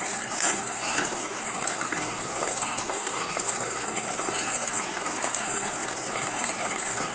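Rui fish curry gravy bubbling steadily at a simmer in an open pot, with one sharp tap a little under half a second in.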